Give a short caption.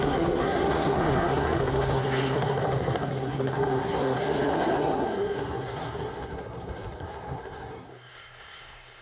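Helicopter engine and rotor running steadily, a dense mechanical din over a low drone.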